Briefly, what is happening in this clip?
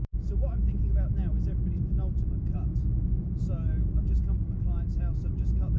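Steady low rumble of a van, heard from inside the cab, under a man's continuous talking.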